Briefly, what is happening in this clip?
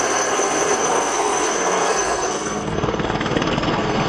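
Aérospatiale SA 315B Lama helicopter at close range: a steady high-pitched turbine whine over the fast chop of the main rotor.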